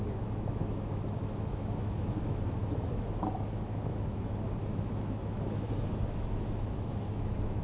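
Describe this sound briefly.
Steady outdoor rumble and hiss, typical of wind on the camera microphone, over a constant low hum; no distinct event stands out.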